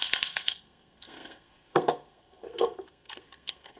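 A Kamen Rider Build Santa Claus Full Bottle, a plastic toy bottle, shaken hard: a fast rattle of about ten clacks a second that stops just under a second in, followed by a few separate light clicks.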